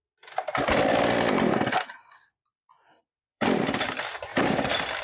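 Husqvarna two-stroke chainsaw engine being started and run in two short bursts. It runs for about a second and a half and dies away, then starts again abruptly about a second and a half later and keeps running.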